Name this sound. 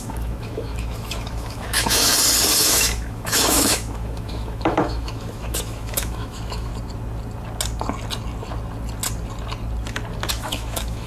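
eating noodles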